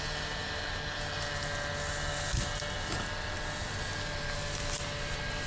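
Handling sounds of fishing gear on a kayak: two knocks about halfway through and a click near the end, over a steady low hum.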